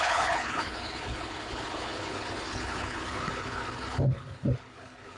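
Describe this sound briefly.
Cooked beef pieces and their juices tipped into a hot pan of fried onions.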